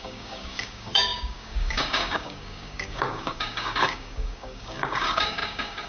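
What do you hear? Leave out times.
Kitchen knife cutting boiled beef on a plastic cutting board.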